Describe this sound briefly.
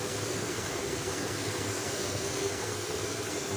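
Beef and shiitake mushrooms simmering in a covered pan on a gas stove, a loud steady simmering noise under the glass lid.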